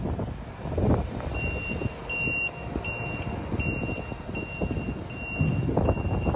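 A vehicle's reversing alarm beeping in short, even, high-pitched beeps about one and a half times a second, starting about one and a half seconds in, over a low rumbling noise.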